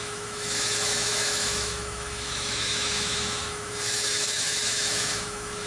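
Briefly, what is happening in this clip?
Slow, controlled yogic breathing through the nose during a pranayama exercise.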